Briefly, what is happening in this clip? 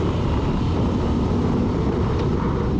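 Vehicle under way, recorded on a GoPro: a steady, dense rush of noise with no breaks or changes in level.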